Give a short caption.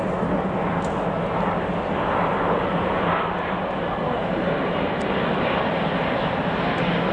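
Jet noise from an Airbus A350's Rolls-Royce Trent XWB engines as the airliner passes low on final approach to land. It is a loud, steady rush that holds level throughout.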